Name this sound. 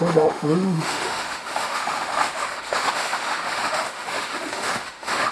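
paper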